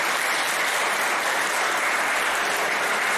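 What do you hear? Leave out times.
Audience applauding.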